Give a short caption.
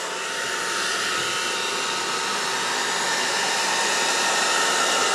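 Hair dryer running steadily, blowing wet fluid acrylic paint out across a canvas to spread it into a bloom.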